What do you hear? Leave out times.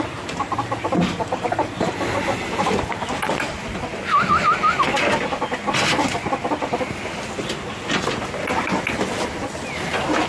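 A ferret dooking.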